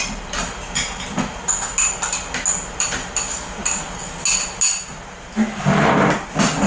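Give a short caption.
Spoons and forks clinking and scraping on ceramic plates during a meal, many sharp clinks with a short ring.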